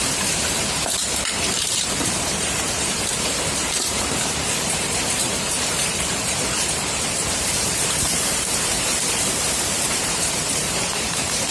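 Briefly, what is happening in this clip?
A steady, even hiss like rain fills the background.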